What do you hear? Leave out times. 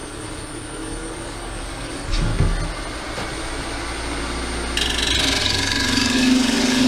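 Wood lathe running with a steady hum, with scattered clicks and scraping.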